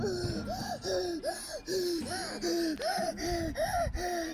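A young child laughing in a long run of breathy, rhythmic laughs, about two to three a second.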